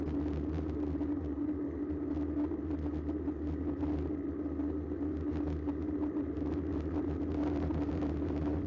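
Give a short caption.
Steady wind and road rumble picked up by a rear-facing camera mounted on a bicycle moving at speed. A constant low hum runs through it, with frequent small rattling clicks.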